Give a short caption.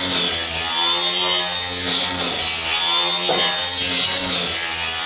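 Cordless angle grinder grinding the steel edge of a lawn mower blade in a sharpening jig, a steady high whine over the rasp of the disc on the metal. Extra metal is being ground off the heavy end of the blade to balance it.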